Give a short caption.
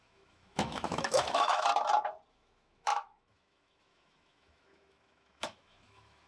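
Hard objects cracking and crunching as a car tyre rolls over them.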